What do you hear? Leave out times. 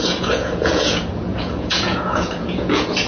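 Slurping and eating cold soup and noodles from metal spoons.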